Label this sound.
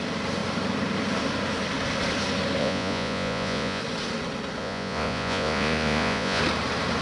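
truck engine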